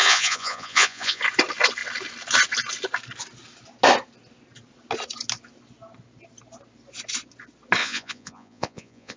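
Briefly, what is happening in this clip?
Trading card pack wrappers being torn open and crinkled, in several bursts of crackling.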